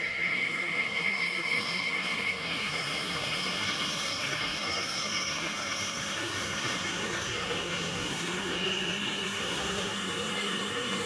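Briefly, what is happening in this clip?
AS532 Cougar helicopter's twin turboshaft engines starting up, with several whining tones climbing slowly and steadily in pitch as they spool up. Its main rotor begins to turn.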